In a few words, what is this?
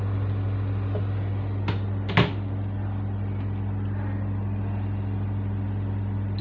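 oven door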